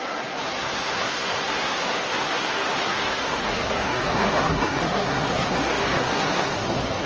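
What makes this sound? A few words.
ocean waves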